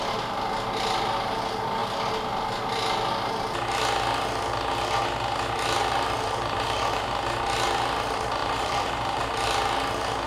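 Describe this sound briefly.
Motor-driven rotor of a laser-projection machine running: a steady mechanical whir and hum with a regular rasping, rubbing pulse.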